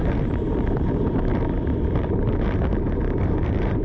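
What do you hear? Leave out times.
Steady wind rush over the microphone and road noise from a camera riding along in a bicycle race, a constant low rumble with scattered light clicks.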